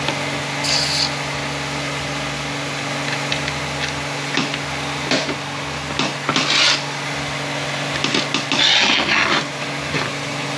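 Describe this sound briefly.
Hand-turned T-handle reamer scraping in an aluminium valve body bore, reaming out a worn accumulator bore of a GM 6T70 transmission valve body. It is faint under a steady hum.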